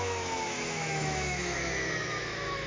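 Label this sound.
grass trimmer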